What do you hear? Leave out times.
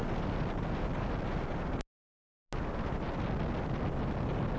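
Heavy wind buffeting on a microphone worn inside a rider's jacket at highway speed on an electric motorcycle, a dense low rumble.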